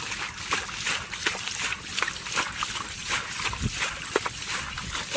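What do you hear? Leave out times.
Hands digging and groping in shallow muddy water, sloshing and squelching through wet mud in irregular bursts.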